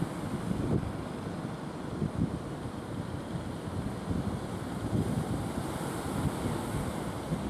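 Wind buffeting the microphone in irregular gusts over the steady wash of breaking surf.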